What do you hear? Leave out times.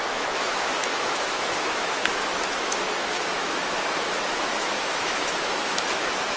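Steady, even rushing of water around a wet forest trail.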